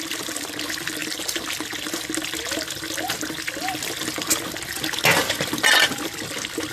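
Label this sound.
water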